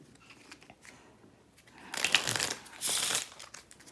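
A deck of playing cards being handled in the hands: faint soft rustles, then two brief flurries of card noise about two and three seconds in.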